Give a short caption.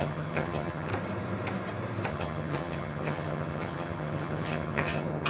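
Kitchen knife chopping spring onion tops on a wooden cutting board.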